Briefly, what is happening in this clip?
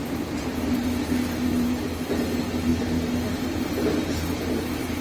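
Electric passenger train rolling slowly by while shunting: a steady rumble of wheels on rails with scattered clicks, growing gradually louder.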